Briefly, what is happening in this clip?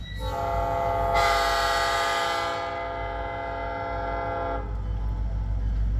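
Diesel locomotive air horn sounding the grade-crossing signal as the train approaches: two long blasts, one short.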